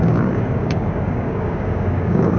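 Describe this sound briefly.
Steady rumble of a car driving at highway speed, heard from inside the cabin: engine and tyre noise on a wet, slushy road.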